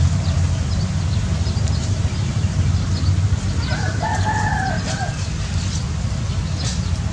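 A rooster crows once, about three and a half seconds in, over a steady low rumble.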